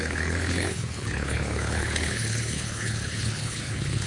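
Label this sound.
vehicle engine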